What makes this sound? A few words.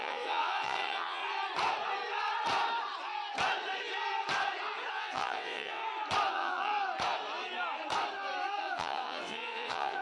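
chest beating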